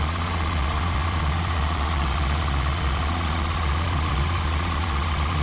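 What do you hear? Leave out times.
Mercedes 190SL inline four-cylinder engine on twin Solex carburetors, idling steadily with a slow, even pulsing while it warms up from a cold start.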